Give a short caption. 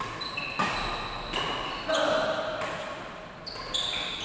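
Badminton rally.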